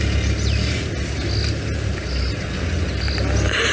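A few short, high insect chirps about a second apart over a low, steady rumble, with a short hiss near the end.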